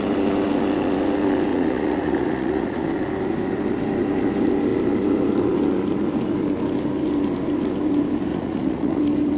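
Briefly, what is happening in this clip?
Minitrix N-scale V160 model diesel locomotives running in double traction, giving a steady electric-motor hum along with the rolling of the train's wheels on the track.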